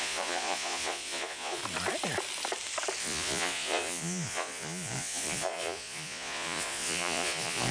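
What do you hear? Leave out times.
Onions sizzling steadily in olive oil in a hot frying pan, with a knife tapping repeatedly on a cutting board as mushrooms are sliced.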